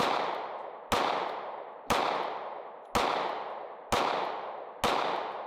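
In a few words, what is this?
pistol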